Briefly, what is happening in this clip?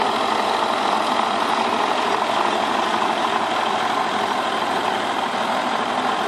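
Turbocharged T-40 tractor's air-cooled diesel engine running steadily while driving a PTO rotary tiller through damp, heavy soil.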